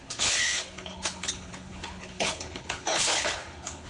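Metal tools and engine parts clinking and scraping as they are handled, with two short scraping rushes, one about half a second in and one just after three seconds, and a sharp clink between them.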